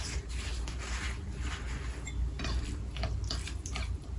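Red lentil dal poured from a small bowl onto a plate of rice, then fingers mixing the rice by hand: soft, faint wet sounds with a few light clicks about three seconds in, over a steady low hum.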